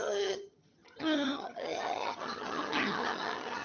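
A woman imitating the sound of sleep apnea with her voice: two short vocal noises in the first second and a half. Then an audience laughing.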